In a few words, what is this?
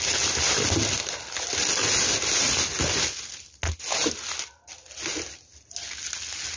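plastic bag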